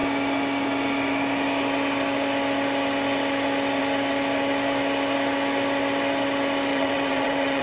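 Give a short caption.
Built-in electric pump of a SoundAsleep Dream Series queen air mattress running in deflate mode, sucking the air out of the mattress. It makes a steady, unchanging whir like a small vacuum cleaner.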